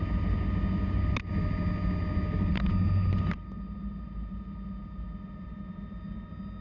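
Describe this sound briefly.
Bell 206 JetRanger helicopter running on the ground, heard from inside the cockpit: a steady turbine whine over the low hum of the turning rotor.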